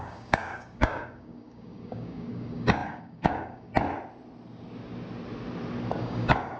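Claw hammer striking a wooden board laid over a mower wheel hub, driving a new grease seal in flat above the wheel bearing. The blows come in three groups of three, about half a second apart.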